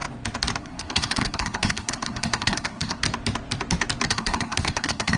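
Fast, uneven clicking of keys being typed on a computer keyboard, stopping just before the end, when a piano note comes in.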